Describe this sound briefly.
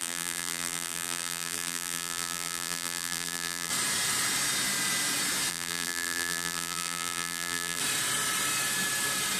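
Steady machinery noise of a polypropylene filament-yarn spinning and draw line plant: an even hiss with a few steady whining tones held throughout, unbroken and without strokes or knocks.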